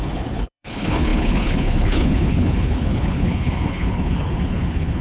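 Heavy diesel engine running with a steady low rumble as a tanker truck drives toward a ferry's bow ramp. The sound cuts out briefly under a second in, then resumes slightly louder.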